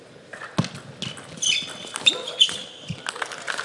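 Table tennis rally: a celluloid-type plastic ball being struck by rackets and bouncing on the table, sharp clicks about twice a second. A voice comes in at the very end.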